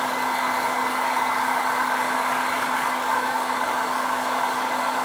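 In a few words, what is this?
CNC mill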